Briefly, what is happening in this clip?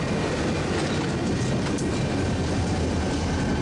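Passenger coaches of a Cuyahoga Valley Scenic Railroad train rolling past at close range, wheels clicking over the rail joints.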